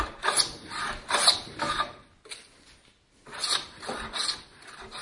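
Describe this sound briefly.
Hand plane taking short, quick strokes along a pine 2x4, shaving down its high spots.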